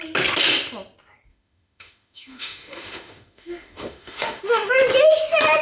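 A toddler's voice babbling and speaking, loudest in the last second and a half. A brief noisy burst about half a second in, likely handling noise from the plastic toy parts and cardboard box.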